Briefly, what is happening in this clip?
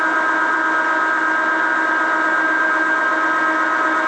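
1955 Meuser metal lathe running steadily while machining an aluminium workpiece, giving an even whine of several steady tones that does not change.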